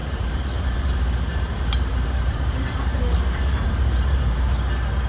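Rail grinder train approaching in the distance: a low, steady rumble that grows slowly louder, with a single sharp click about one and a half seconds in.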